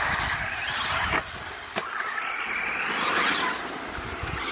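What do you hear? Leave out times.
Electric 1/8-scale RC off-road buggies with brushless motors running on a dirt track: a high motor and gear whine that rises and falls with the throttle, over the hiss of tyres on loose dirt.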